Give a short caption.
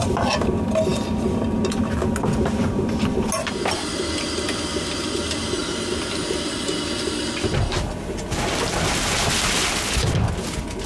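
Kitchen handling sounds: scattered clicks and clatter of dishes and utensils.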